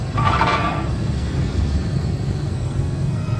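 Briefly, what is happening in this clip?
Steady low rumble of a large gas burner firing under a steel cooking pot.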